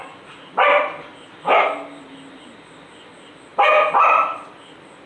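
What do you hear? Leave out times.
Small dog barking.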